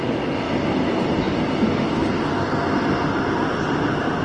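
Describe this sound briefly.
Daegu Metro Line 2 subway train running at speed through a tunnel: a steady rumble of steel wheels on rail, echoing off the tunnel walls.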